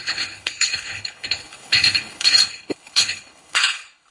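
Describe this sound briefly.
Small metal carburetor parts clinking and rattling against a wire-mesh parts basket as they are set into it, in a string of sharp, irregular clicks.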